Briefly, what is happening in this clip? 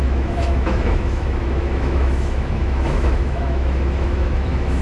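Isumi Railway diesel railcar running along the line, heard from inside: a steady low engine and running rumble, with scattered clicks from the wheels crossing rail joints.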